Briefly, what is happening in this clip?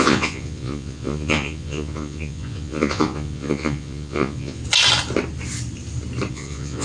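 Close-up chewing and crunching of roasted habanero honey peanuts.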